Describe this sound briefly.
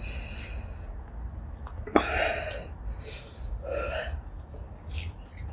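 A woman's short, breathy, hissing breaths through the open mouth, about eight in a row, in and out: panting against the burn of a freshly eaten Carolina Reaper chilli.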